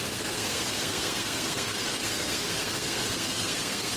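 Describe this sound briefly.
Steady, loud rushing noise with a faint low hum under it: the running din of a distillery still house around a copper pot still.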